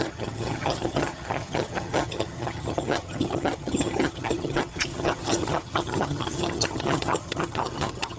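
Close-miked mouth noises of a person chewing a mouthful of rice and vegetables: a dense, irregular run of wet smacks and clicks, over a steady low hum.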